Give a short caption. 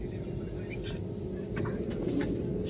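Steady jet airliner cabin noise: the engines and airflow make an even rumble with a faint hum.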